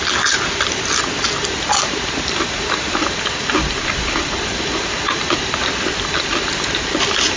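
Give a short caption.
A person eating close to the microphone: scattered wet chewing clicks and crunches, with a few short clusters of louder crunching bites.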